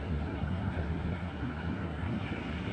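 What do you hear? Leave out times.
Passenger coaches of a departing express train rolling past the platform.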